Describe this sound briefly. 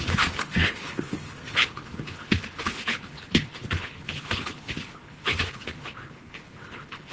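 A Welsh corgi and a black cat play-fighting on a hard floor.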